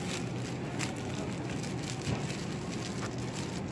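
Thin plastic produce bag crinkling and rustling as vegetables are put into it by hand, over a steady low background hum.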